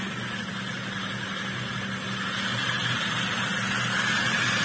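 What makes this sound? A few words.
toy tractor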